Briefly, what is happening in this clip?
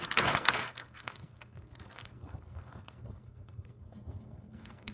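Paper rustling and scratching on a spiral sketchbook as it is handled and drawn on with a pen.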